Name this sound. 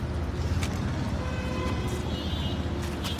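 outdoor ambience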